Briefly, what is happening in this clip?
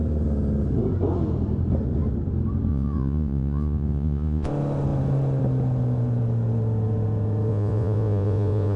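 Suzuki Hayabusa's inline-four engine revving up and down at low speed.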